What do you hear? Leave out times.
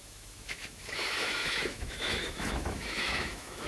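West Highland white terrier puppy snuffling and huffing in a run of short noisy breaths while it tussles with a cat, with a few soft bumps of bodies on the carpet.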